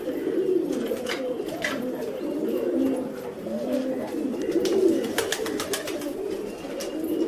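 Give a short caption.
Many domestic fancy pigeons cooing at once, a continuous, overlapping chorus of low coos. A few sharp clicks cut through it now and then.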